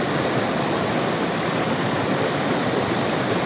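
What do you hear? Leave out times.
Shallow river water rushing steadily over and around rocks.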